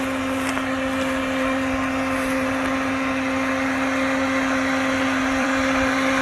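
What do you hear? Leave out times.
RC jet boat's motor whining at a steady pitch.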